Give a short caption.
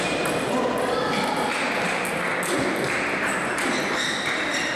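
Table tennis balls clicking off bats and tables in rallies, from the near table and others around it, over a steady background of voices.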